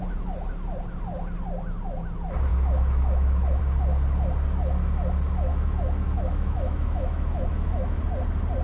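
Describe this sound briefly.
Fire engine's siren in fast yelp mode, heard from inside the truck's cab.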